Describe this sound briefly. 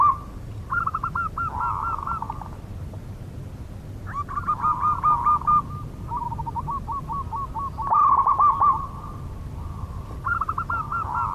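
Zebra dove cooing.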